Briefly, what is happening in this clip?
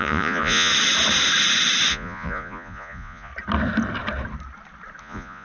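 Scuba regulator breathing underwater: two long bubbling exhalations, each ending in a sharp hiss from the regulator.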